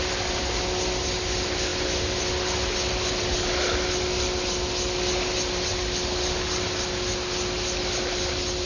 Tamsui River, Wugu Dist., New Taipei City - Tide
Tide, Cicada sounds
Zoom H4n+ Rode NT4
New Taipei City, Taiwan, 6 July 2012, ~18:00